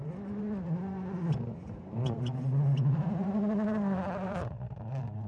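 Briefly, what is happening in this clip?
Rally car engine revving hard.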